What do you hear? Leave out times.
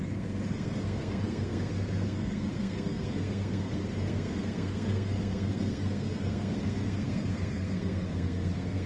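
Engine of rice-harvesting machinery running at a steady speed, an even drone that holds the same pitch throughout.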